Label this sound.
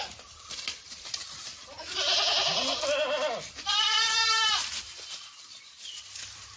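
goat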